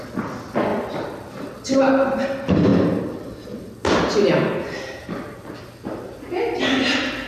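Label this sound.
footsteps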